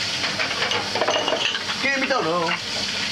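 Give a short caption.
Tap water running and splashing into a stainless steel bar sink while drinking glasses are rinsed, with frequent clinks of glass against glass and against the sink.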